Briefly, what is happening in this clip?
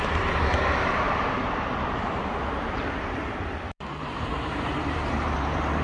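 Road traffic: a steady rumble of cars passing, swelling and fading.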